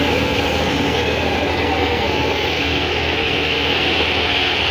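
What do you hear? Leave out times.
Tractor-powered wheat thresher running steadily: a constant low engine hum under a loud, even hiss from the threshing machine.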